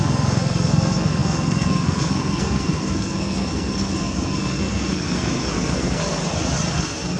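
Steady background of low engine rumble, like distant motor traffic, under a constant high, thin insect drone.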